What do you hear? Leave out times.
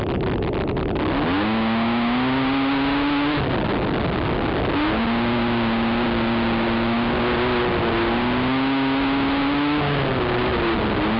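Race ATV engine under hard throttle, its pitch climbing and dropping back several times.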